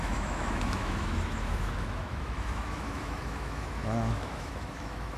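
Street traffic noise, a steady low rumble that is louder at first and slowly fades.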